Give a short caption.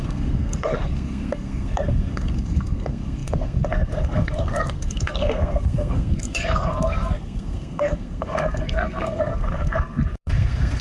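A metal ladle stirs and scrapes through fish simmering in coconut milk in a metal pan over a wood fire, with frequent sharp clicks and knocks over a steady low rumble.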